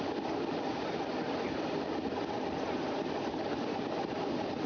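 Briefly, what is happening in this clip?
Heritage train running along a single-track branch line: a steady rumble of wheels on the rails, with some clickety-clack.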